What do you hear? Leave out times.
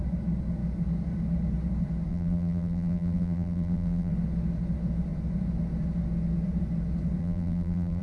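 Steady low hum inside the cabin of a Boeing 737-800 standing still on the ground before takeoff, heard from a window seat behind the wing: engine and air-system noise, even in level throughout.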